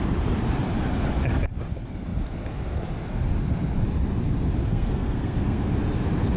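Wind buffeting the microphone, a dense low rumble, over the wash of surf. It drops off abruptly for a moment about one and a half seconds in and again near the end.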